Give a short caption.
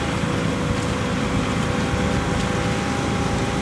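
Steady drone of the diesel engines of a concrete pump truck and mixer trucks running at a concrete pour, with a faint steady whine over it.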